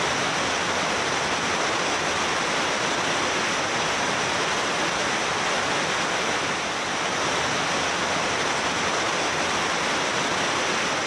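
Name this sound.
river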